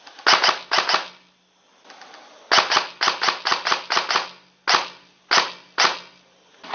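Airsoft guns firing. There is a quick group of three shots about half a second in, then a fast run of about eight shots from about two and a half seconds in, then three single shots near the end.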